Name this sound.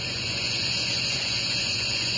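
hiss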